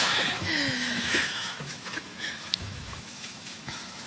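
A laugh and a few words trail off in the first second, then near silence: room tone with a few faint clicks.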